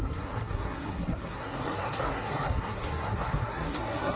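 Wind rumbling on the microphone over a steady low hum.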